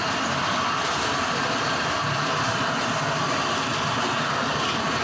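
Vegetables stir-frying in a wok over a high gas flame: a steady rushing burner noise with sizzling. A short metal clink of the spatula on the wok comes near the end.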